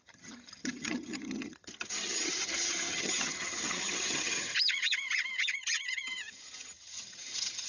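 Rubber squeaky dog toy squeezed by hand, giving a quick run of high squeaks for about a second and a half just past the middle.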